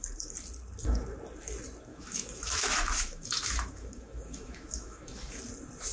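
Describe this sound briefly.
Water poured from a stainless steel bowl over napa cabbage leaves in a steel mixing bowl, splashing and trickling in irregular spurts as the pour moves between the leaves.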